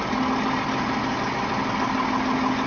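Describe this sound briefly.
Heavy diesel machinery engine running steadily during a crane lift.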